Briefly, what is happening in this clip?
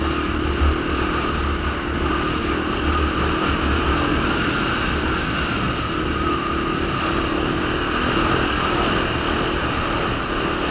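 Honda ATC 250SX three-wheeler's single-cylinder four-stroke engine running steadily while riding along a dirt trail.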